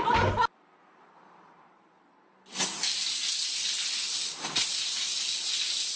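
A strong jet of water from a wall-mounted washbasin tap, shooting past the basin and hissing steadily onto a tiled floor. There is one sharp click about halfway through, and the hiss cuts off shortly before the end.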